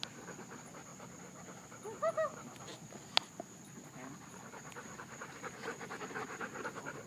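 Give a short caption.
Dog panting rapidly and rhythmically.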